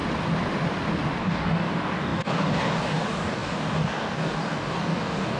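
Highland mountain stream rushing and splashing over rocks, a steady rush of water that changes slightly about two seconds in.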